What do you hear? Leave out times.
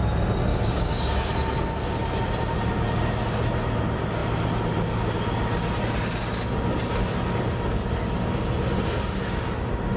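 Freight train of ballast hopper wagons rolling past.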